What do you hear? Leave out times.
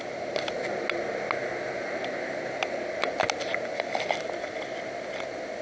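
Handling noise on a small camera's microphone: a handful of sharp clicks and knocks with some rubbing.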